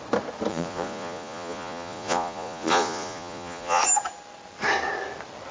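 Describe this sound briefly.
Steel hand tools clinking and knocking: a ratchet, T-bar and extension bars shifted and refitted on the socket of a stuck sump drain plug. There are about eight sharp clinks at uneven intervals, a few ringing briefly.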